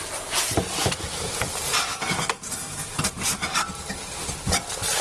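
Metal clattering and scraping as a gas oven's bake burner tube is handled in its sheet-metal burner compartment: a quick, irregular run of clicks and rattles.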